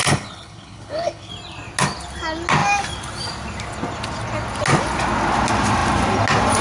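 A knife chopping raw chicken on a thick round wooden chopping block: five sharp chops at uneven intervals.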